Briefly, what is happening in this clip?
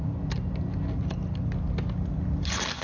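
Cordless power driver spinning out the screws of a Jeep's locking-hub cover.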